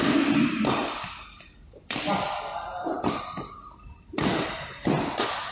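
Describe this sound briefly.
Badminton rackets striking a shuttlecock in a rally.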